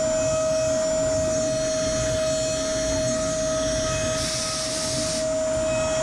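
Datron M8Cube CNC mill's high-speed spindle running a small cutting tool through a metal part, a steady whine over cutting noise. A brief hiss lasting about a second comes in about four and a half seconds in.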